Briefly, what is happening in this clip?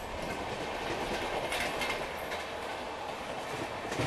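Passenger train running at high speed.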